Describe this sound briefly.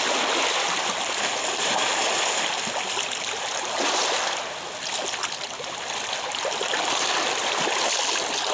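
Small sea waves washing and splashing against the rocks and pebbles of the shore.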